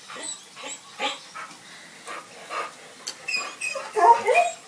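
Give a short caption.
Dogs 'talking'.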